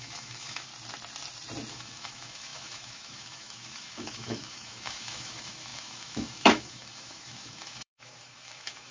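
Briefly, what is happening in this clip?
Chicken fillets sizzling on an electric grill's wire rack, a steady sizzle with scattered sharp pops and crackles.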